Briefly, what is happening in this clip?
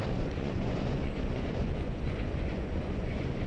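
Wind noise buffeting the microphone of a camera on a moving bicycle: a steady, deep rushing sound.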